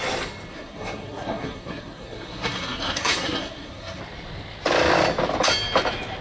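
A freight train moving along the track: a centercab diesel locomotive's engine runs steadily underneath, with clanks and clatter from the wheels and cars on the rails. A louder burst of noise lasting under a second comes about four and a half seconds in, followed by a few sharp knocks.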